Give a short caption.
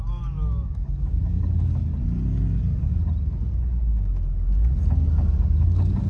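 Pickup truck engine heard from inside the cab while driving through sand dunes, revving up and falling back again and again as the truck works through the soft sand.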